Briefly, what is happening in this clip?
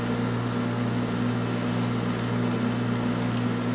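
Steady low hum of room noise.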